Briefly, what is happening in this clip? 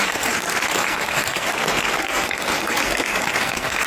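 Audience applauding.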